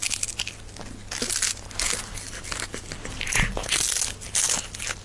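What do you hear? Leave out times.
A cat biting and chewing a small dried fish, with crisp crunches.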